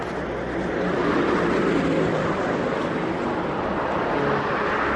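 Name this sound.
car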